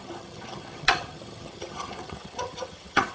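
Sharp clicks of carbon-fibre frame parts knocking together as a drone arm is handled and fitted to the frame plate: one about half a second in, a couple of fainter ones, and two more near the end.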